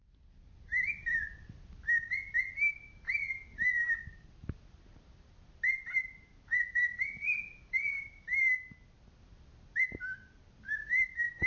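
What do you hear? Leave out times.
Male cockatiel whistling six phrases of quick, clear notes. Each note slides up and drops, and each phrase repeats much the same pattern, with short pauses between them.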